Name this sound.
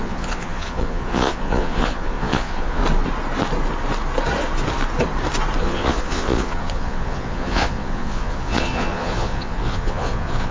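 ice chewing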